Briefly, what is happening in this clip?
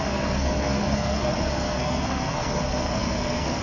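Forklift engine running steadily with a low rumble.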